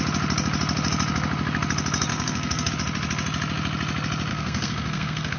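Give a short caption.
Kubota RT120 single-cylinder diesel engine on a two-wheel walking tractor chugging steadily while pulling a plough through the soil.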